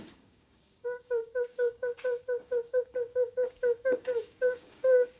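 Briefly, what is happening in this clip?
Squeaky wheel on a small pushed table.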